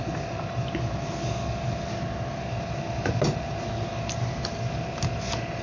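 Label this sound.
circuit board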